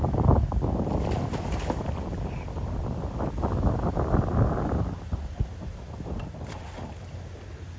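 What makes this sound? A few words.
wind noise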